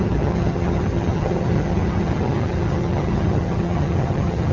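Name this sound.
truck engine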